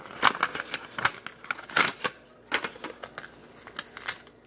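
Plastic blister packaging and its card backing being handled and pried open by hand: an irregular run of sharp plastic clicks and crinkles that dies away near the end.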